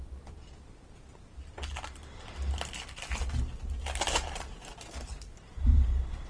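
Foil trading-card packet crinkling in the hands and being torn open, with the loudest rip about four seconds in, followed by a soft thump.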